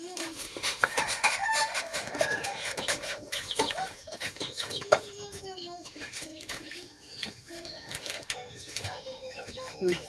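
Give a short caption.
Chickens clucking in short calls on and off, faint, with scattered small knocks and leaf rustling from potted plants being handled.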